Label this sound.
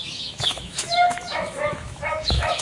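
animal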